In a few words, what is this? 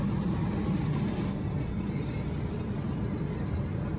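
car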